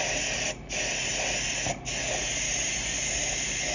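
Airbrush spraying paint: a steady hiss of air that breaks off briefly twice, about a second and two seconds in, as the trigger is let go.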